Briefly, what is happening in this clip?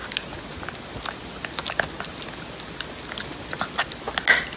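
Toy poodle puppy gnawing a dental scaling chew: faint, scattered clicks of teeth on the chew.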